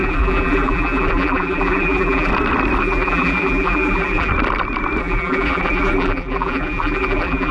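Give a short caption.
Bicycle ridden slowly over a rough dirt track, heard from a camera mounted on the bike: a steady rumble with many small rattling knocks from the bumps, and a steady high-pitched whine.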